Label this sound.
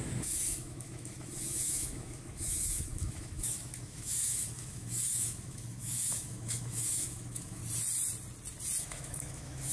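broom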